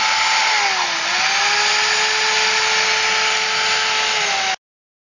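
Handheld electric power tool running at high speed while sanding a motorcycle wheel, with a steady whine over a harsh hiss. Its pitch sags briefly about a second in as it is pressed harder, then recovers, and the sound cuts off abruptly near the end.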